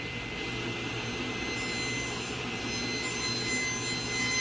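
Table saw running with its blade tilted to 45 degrees, ripping a bevel along a wooden moulding blank. There is a steady motor hum, and a higher cutting whine strengthens about two seconds in as the board is fed through.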